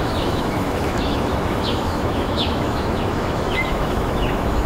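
Outdoor ambience: a steady low hiss of background noise, with about five short, faint bird chirps scattered through it.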